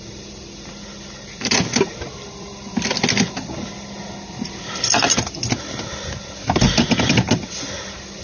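Bunch of car keys jangling on the ignition key ring in four short bursts, over a faint steady hum.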